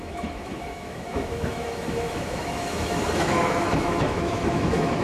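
Enoden electric train running through a level crossing, its wheels clacking on the rails and getting steadily louder as it nears, while the crossing bell keeps ringing.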